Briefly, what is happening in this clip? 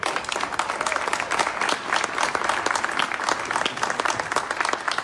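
Audience applauding.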